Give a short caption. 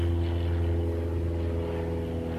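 A steady engine drone.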